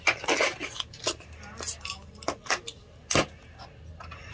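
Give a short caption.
Makeup items and brushes being handled: a series of sharp clicks and taps with some rustling.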